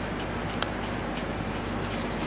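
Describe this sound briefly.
Foam wax applicator pad rubbing wax onto a glossy painted motorcycle panel, with a few louder scratchy strokes.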